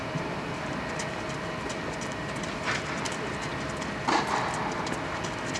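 Steady hum of an inflatable tennis dome's air blower, with scattered light clicks and one louder knock about four seconds in.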